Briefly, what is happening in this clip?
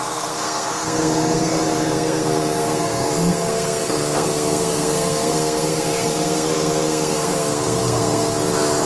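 Homemade DC electric motor, a copper-wire coil spinning between two magnets on paper-clip contacts, running with a steady pitched hum.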